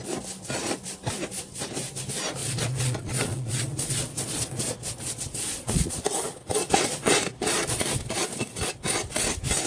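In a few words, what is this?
scraping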